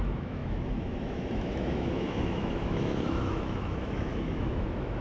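Steady outdoor road noise: an even rushing haze with a low rumble, with no clear engine note or single event.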